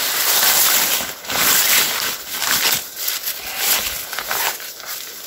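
Camouflage poncho fabric rustling and crinkling in irregular bursts as it is handled, dying down near the end.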